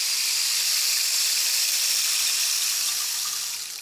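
A long rainstick-style tube filled with loose seashells, tilted so the shells trickle through it with a steady rain-like hiss that fades out near the end.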